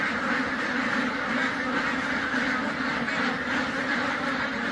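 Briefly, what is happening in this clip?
A large flock of white domestic ducks quacking all at once: a dense, steady din of overlapping calls with no let-up.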